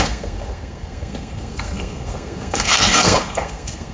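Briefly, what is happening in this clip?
Kitten chewing and tearing at the edge of a cardboard box.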